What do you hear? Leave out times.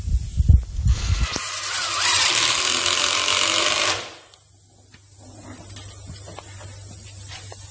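Pneumatic impact wrench running in long bursts, about three of them, driving lag bolts through a steel angle bracket into oak timber. A few knocks of hand work come before the first burst.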